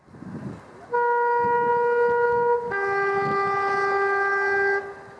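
First-generation diesel multiple unit sounding its two-tone horn: a higher note for nearly two seconds, then a lower note for about two seconds, which stops sharply. Underneath is the rumble of the approaching train.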